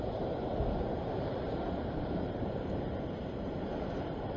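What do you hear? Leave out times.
Steady wind rumbling on the microphone over the wash of choppy open sea.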